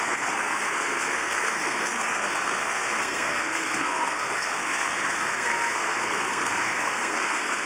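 Audience applauding steadily. A low, steady note comes in near the end.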